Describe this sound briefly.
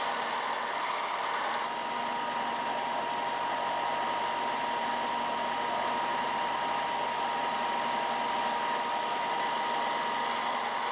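Belt grinder running with a steady whine while a high-carbon steel knife blade is pressed against the moving belt to grind its bevels. The grinding hiss changes sharply several times as the blade's contact with the belt changes.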